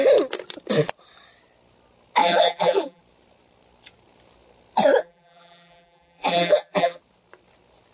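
A girl coughing in four loud bouts of two or three coughs each, about every two seconds, from a spoonful of dry ground cinnamon caught in her throat.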